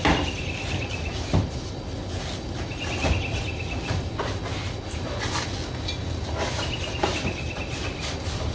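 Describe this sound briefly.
A long-handled car-wash brush scrubbing a car's front grille and bumper.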